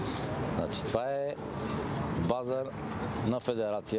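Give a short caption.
Mostly speech: a man talking in short phrases, over a steady low hum and outdoor background noise.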